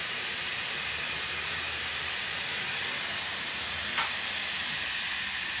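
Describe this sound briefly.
Glassblowing bench torch burning with a steady hiss while glass is heated in its flame.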